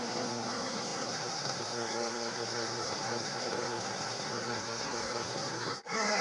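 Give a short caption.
Steady drone of a combine harvester and the tractor running alongside it, with the combine's unloading auger pouring shelled corn into a grain cart, giving several steady machine tones over a noisy hiss.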